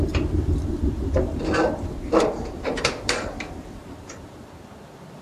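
Railway carriage door handle and latch being turned from outside: a string of metal clicks and clanks over about four seconds.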